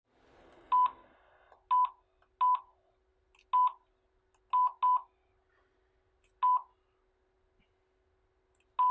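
Keypad beeps of a push-button mobile phone: eight short, loud beeps at uneven intervals as its keys are pressed to scroll through a menu and confirm a delete. A faint steady hum sits underneath.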